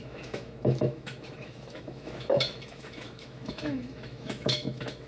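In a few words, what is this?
dishes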